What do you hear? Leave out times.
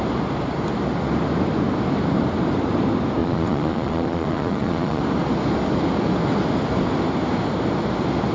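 Ocean surf breaking and washing ashore: a steady rush of waves.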